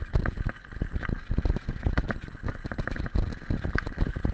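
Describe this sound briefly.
Bicycle rolling over a loose gravel road: a continuous crunching rumble from the tyres with many small rattling knocks as the bike jolts over the stones.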